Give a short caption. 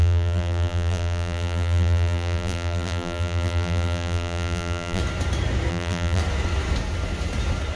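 Inside a moving city bus: a steady low rumble of engine and road noise, with a faint whine that fades in and out.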